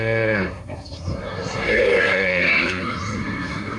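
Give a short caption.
A calf bawling in long drawn-out calls that rise and fall in pitch.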